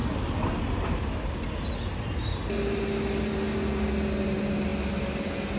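Street traffic noise: a steady low rumble of passing and idling vehicles, with a steady engine hum coming in about two and a half seconds in.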